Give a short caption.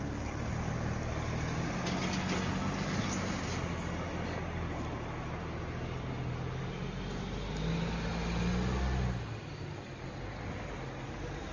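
Heavy truck's diesel engine running at low speed while maneuvering a double flatbed trailer rig, its pitch rising and falling.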